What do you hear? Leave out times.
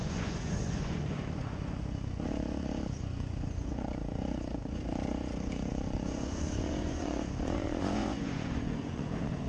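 Yamaha YZ450F's single-cylinder four-stroke engine revving up and down as the dirt bike is ridden along a track, its pitch rising and falling with each burst of throttle and each gear change.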